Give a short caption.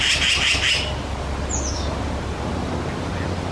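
Magpies giving harsh rattling chatter, a mobbing alarm call at a cat.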